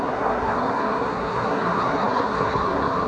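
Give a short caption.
Wind on the microphone over ocean surf, a steady rushing.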